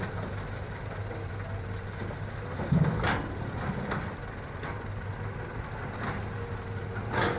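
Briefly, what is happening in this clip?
Diesel engines of a Hitachi hydraulic excavator and an idling dump truck running steadily, with three heavy knocks.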